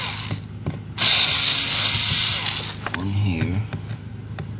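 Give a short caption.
Cordless power screwdriver running in three short bursts, backing out the screws that hold a plastic HVAC blend door actuator.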